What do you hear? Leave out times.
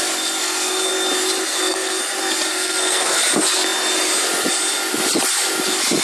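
Tineco S3 wet/dry floor washer running, its suction motor and wet roller head pushed back and forth over tile with a steady hum and rubbing strokes.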